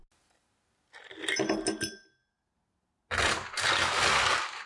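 Ice cubes dropped into an empty tall drinking glass, clinking against the glass and making it ring. A short clatter comes first, then a longer, louder clatter of ice a little over a second later.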